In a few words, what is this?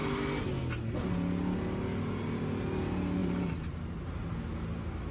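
car engine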